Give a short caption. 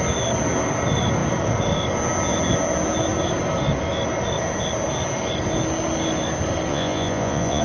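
Distant jet airliner engines making a steady rumble that slowly fades, with a high, continuous wavering trill and short regular chirps running over it.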